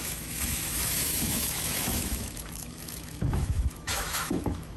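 Rustling and sliding of foam and cardboard packing material as it is moved, swelling and fading over about three seconds, then a few light knocks.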